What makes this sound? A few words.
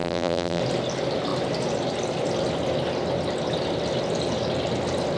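pouring water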